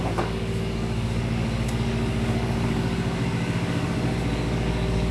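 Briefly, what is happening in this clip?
A steady low hum made of several even tones runs throughout.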